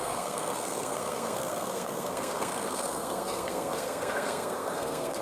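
Steady noise of a distant twin-engine jet airliner's engines at idle as it taxis.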